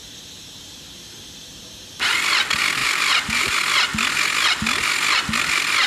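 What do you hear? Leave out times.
Starter motor cranking a Yamaha 1800 cc four-cylinder jet ski engine for a compression test.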